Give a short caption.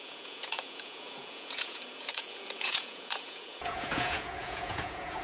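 Thin hardwood veneer strips clacking as they are laid down and shifted into place on a plywood panel.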